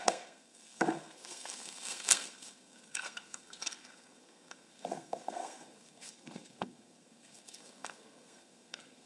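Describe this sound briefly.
Stiff clear-plastic blister packaging of a baggage scale being crinkled, pried and torn open by gloved hands, with irregular crackles and sharp snaps.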